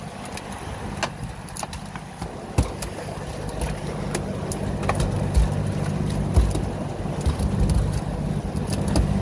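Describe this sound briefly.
A small fishing boat's engine running steadily under way, with wind and water rushing past the hull and several sharp knocks on deck.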